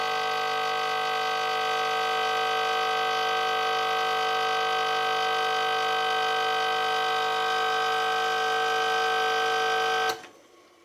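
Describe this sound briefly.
Brasilia Lady espresso machine's vibration pump buzzing as it pulls a shot.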